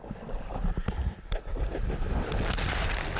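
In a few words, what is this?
breaking wave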